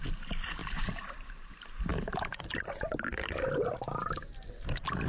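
Water splashing and gurgling, with sharp knocks and clicks bunched about two seconds in and again near five seconds.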